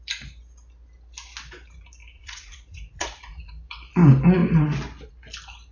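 Close-up eating sounds from a crunchy hard-shell taco: scattered crisp crunches and wet chewing. A brief vocal sound comes about four seconds in.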